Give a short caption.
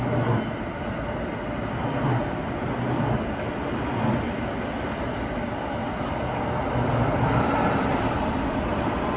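Trains running past on the tracks below.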